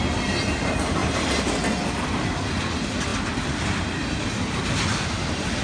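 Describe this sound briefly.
Empty intermodal well cars of a freight train rolling steadily past: a continuous rumble with wheels clacking over the rail joints.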